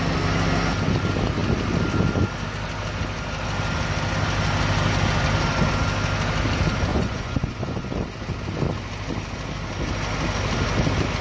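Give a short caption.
A 1989 Chevrolet Corvette C4's 5.7-litre L98 Tuned Port Injection V8 idling steadily, heard at the open engine bay, with a thin high whine over the low hum.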